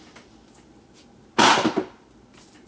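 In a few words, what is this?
books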